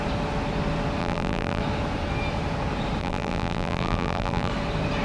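Steady low background rumble with a faint constant hum and no speech: the hush of an assembled crowd holding a moment of silence. A few faint, distant voices come through near the end.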